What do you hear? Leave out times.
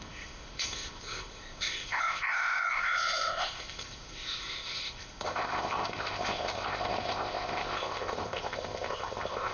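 Water poured onto taro frying in masala in a kadai sizzles loudly.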